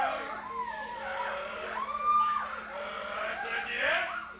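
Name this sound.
human voice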